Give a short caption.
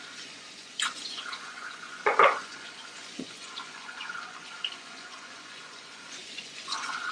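Tap water running into a kitchen sink while cups and water bottles are hand-washed. A few knocks of the cups against the sink come through.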